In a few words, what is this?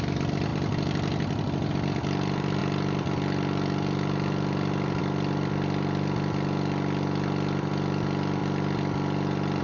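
riding mower engine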